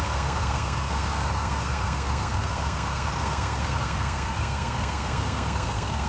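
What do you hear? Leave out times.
Helicopter in flight heard from inside the cabin: a loud, steady drone of engine and rotor, heaviest in the low end, with a faint steady whine above it.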